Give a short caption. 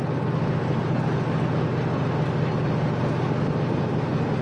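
Steady engine and road noise heard from inside a moving vehicle driving a forest road.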